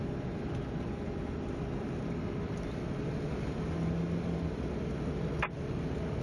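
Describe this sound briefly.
Range Rover V8 engine running steadily while pulling on a tow strap through snow and mud ruts.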